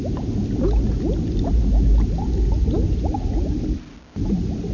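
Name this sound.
underwater bubbling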